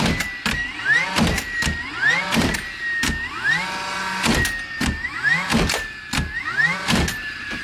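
Cordless battery-powered framing nail gun firing nails into 2x6 truss lumber in a quick series, about a dozen shots. Each sharp bang is preceded by the short rising whine of its motor spinning up.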